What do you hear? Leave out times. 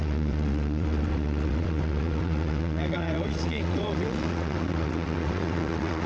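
Truck engine running at a steady speed, heard from inside the cab as a loud, even low drone mixed with road noise.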